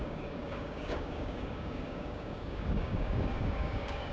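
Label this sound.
crane machinery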